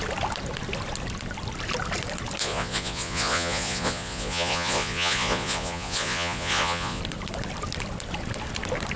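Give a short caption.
Log fire burning, with a steady soft hiss of flame under frequent irregular sharp crackles and pops of the burning wood.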